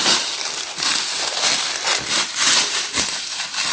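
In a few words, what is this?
footsteps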